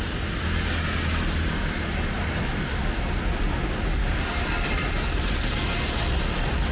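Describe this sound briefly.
City road traffic passing on a wet main road.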